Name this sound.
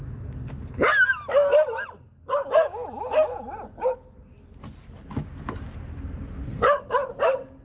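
dog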